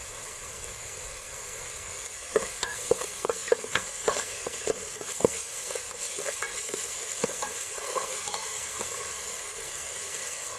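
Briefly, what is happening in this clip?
Garlic and chili paste sizzling in hot oil in an aluminium pot while a metal ladle stirs it, clinking and scraping against the pot.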